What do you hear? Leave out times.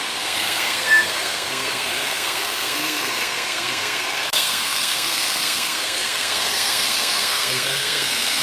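A 2000-watt CHAOBA hand-held hair dryer blowing a steady rush of air while a round brush styles the hair, the rush dipping briefly now and then as the dryer is moved about the head.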